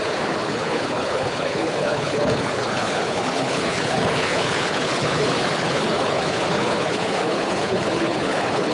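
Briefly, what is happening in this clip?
Steady indistinct chatter of many voices in a busy hall.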